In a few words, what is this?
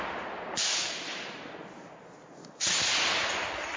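gun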